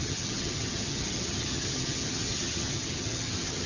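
Compressed-air paint spray gun hissing steadily as paint is sprayed onto a car body, with a steady low hum underneath.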